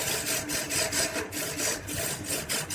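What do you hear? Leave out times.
Wood lathe turning a wooden cylinder while a hand-held turning chisel cuts it: a continuous rasping scrape broken by many brief gaps, over the steady hum of the lathe motor.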